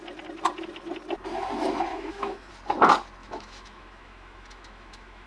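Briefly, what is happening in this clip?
Epson L310 inkjet printer running as it feeds out a printed page.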